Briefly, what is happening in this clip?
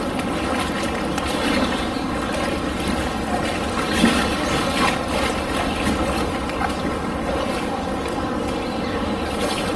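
Water running steadily.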